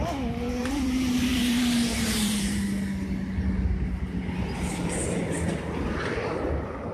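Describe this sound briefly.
A freight train of open gondola cars rolling past under a road bridge, with a road vehicle passing close by on the bridge.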